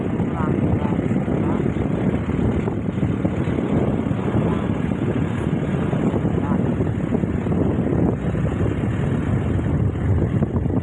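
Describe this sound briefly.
Steady rush of wind buffeting the phone's microphone over the rumble of a moving vehicle.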